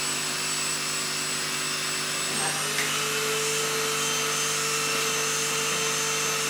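Ultenic P30 Combo pet-grooming vacuum running steadily while its hose attachment is worked through a dog's coat. Its motor pitch steps up slightly about two and a half seconds in.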